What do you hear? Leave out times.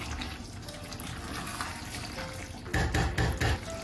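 A spoon stirring a pot of simmering leek stew, with a soft wet bubbling.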